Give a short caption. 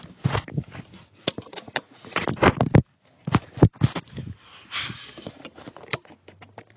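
Handling noise from sewing and stuffing a fabric toy on a cardboard box: irregular clusters of rustles, scrapes and sharp clicks in three bouts, with short quiet gaps between.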